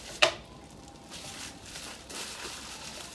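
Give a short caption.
Plastic bubble wrap rustling and crackling as a bubble-wrap pouch is handled and unwrapped by hand.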